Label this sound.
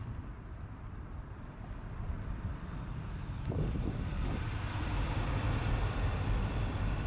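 pickup truck engine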